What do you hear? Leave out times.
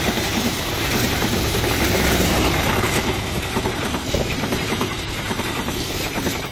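Passenger train passing close by at speed: the CC201 diesel-electric locomotive goes past.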